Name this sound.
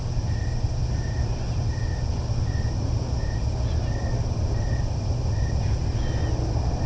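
chirping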